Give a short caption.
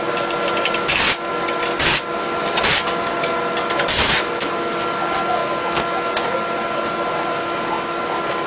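Sharp, irregular metallic clanks and clicks of hand tools and parts on the metal cutter head of a Munckhof vine trimmer during belt maintenance, some in quick pairs. Under them runs a steady shop hum with several tones.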